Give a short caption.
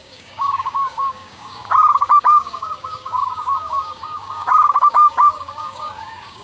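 Zebra dove (perkutut) cooing.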